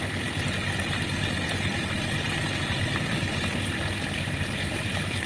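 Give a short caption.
Canned sardines and eggs simmering in a frying pan, a steady bubbling hiss as the liquid boils down.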